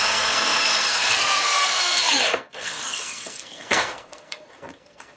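Power drill driving a screw through a metal deck bracket into wood: a steady high whine for about two and a half seconds that winds down in pitch as it stops, then a second, shorter run that also winds down, and a sharp click about four seconds in.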